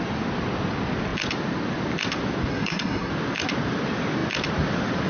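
Camera shutter firing five times at uneven intervals, each shot a quick double click.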